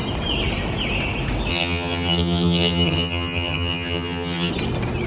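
Songbirds singing and chirping over a steady low background rumble, with a quick trill a little past the middle.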